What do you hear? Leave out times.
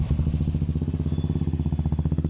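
Royal Enfield Classic 350's single-cylinder engine idling through an aftermarket Shark exhaust, a strong, steady, even thump.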